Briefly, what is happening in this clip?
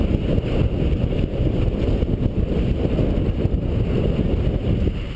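Wind buffeting the camera's microphone during a fast downhill mountain-bike ride, mixed with the rumble of knobby tyres and the bike rattling over loose dirt and gravel.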